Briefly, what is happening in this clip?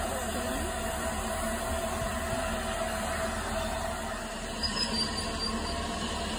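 Steam-hauled train behind the LNER A3 locomotive Flying Scotsman rolling slowly past, a steady rumble of wheels on the rails.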